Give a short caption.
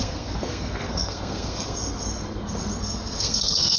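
Wild birds chirping and calling.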